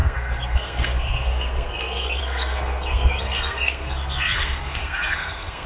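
Crows cawing, a run of short harsh calls in the second half, with small birds chirping, over a low steady rumble.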